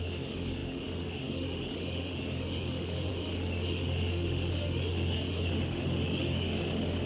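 Dense, continuous peeping of thousands of three-day-old broiler chicks, a chorus of short high chirps, over the steady low hum of the shed's ventilation fans.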